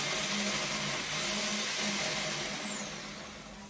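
High-pressure drain jetter running, its hose nozzle spraying into a floor drain pipe: a loud hiss with a high whine that rises sharply and sinks back about once a second. The hiss dies away near the end.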